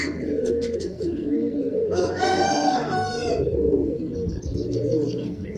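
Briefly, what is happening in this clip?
Domestic pigeons cooing steadily, many low coos overlapping.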